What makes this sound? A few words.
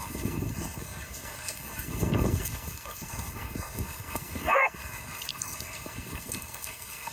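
dog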